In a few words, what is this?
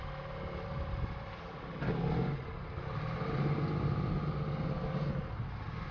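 boat motor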